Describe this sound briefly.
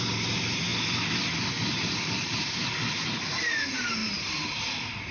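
Pulling trucks' diesel engines running hard under full load as they drag a weight-transfer sled. The first truck's engine fades, with a whistle falling in pitch.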